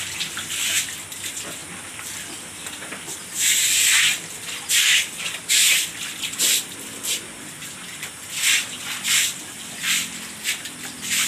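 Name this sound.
rooster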